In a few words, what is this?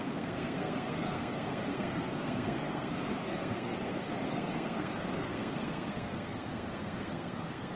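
ocean surf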